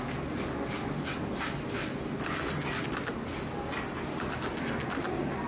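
Light, irregular clicks and clinks of glass beads and needles against small steel bowls and plates as beads are strung by hand.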